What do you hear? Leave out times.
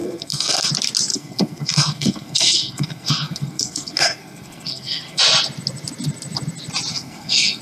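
Scattered soft clicks and taps at irregular intervals, some with a short hiss, over a faint steady background hum.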